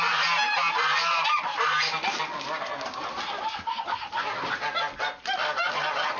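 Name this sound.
goose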